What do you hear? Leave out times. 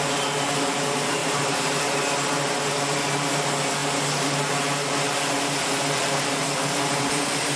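E-2 Hawkeye turboprop engines running with propellers turning: a steady drone with a low hum and a hiss over it.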